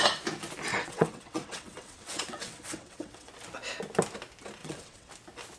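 Metal tools clicking and clanking on a transfer case's front output yoke as a breaker bar, extended with a steel pipe, breaks the yoke nut loose. The knocks are quick and dense in the first second, then come as sparse single clicks.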